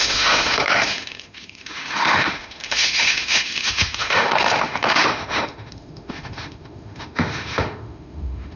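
Plastic bubble wrap crinkling and rustling in irregular bursts as a wrapped part is unpacked from a cardboard box, followed by two sharp clicks as small metal parts are picked out of the box.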